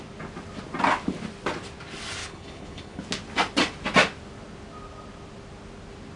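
Paint being worked onto a stretched canvas: a run of short scraping strokes in the first four seconds, then only a faint steady hum.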